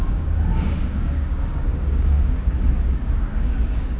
sitting and waiting at Schiphol airport ambience Holland
The Netherlands